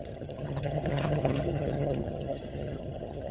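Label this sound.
underwater noise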